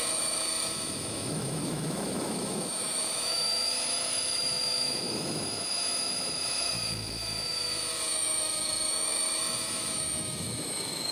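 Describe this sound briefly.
Align T-Rex 600 ESP electric model helicopter heard from its own onboard camera mount: a steady high motor and gear whine over the rotor's running noise, its pitch shifting slightly as the load changes.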